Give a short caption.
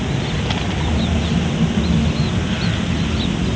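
Open-field ambience.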